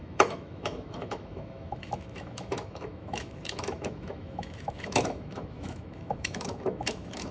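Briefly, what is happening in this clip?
Hand ratchet wrench clicking in irregular runs of short clicks as an upper control arm mounting bolt is backed out.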